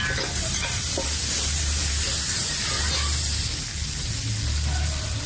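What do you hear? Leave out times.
Kroeung herb paste and leaves frying in an aluminium pot, a steady sizzling hiss with a low hum underneath. A metal ladle stirs and scrapes the pot now and then.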